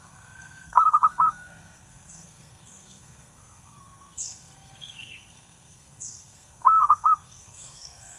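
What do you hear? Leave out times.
Zebra dove (perkutut) calling.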